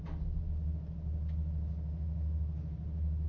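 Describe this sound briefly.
Steady low hum, with a couple of faint knocks as a cleaver cuts through a cooked chicken on a plastic chopping board.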